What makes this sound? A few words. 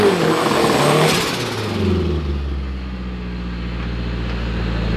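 car engine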